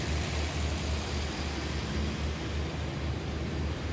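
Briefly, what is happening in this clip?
Passenger coaches of a Thai diesel rapid train rolling slowly past along the platform: a steady low rumble of steel wheels on the rails.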